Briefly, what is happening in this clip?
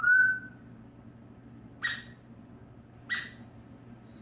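African grey parrot whistling and calling.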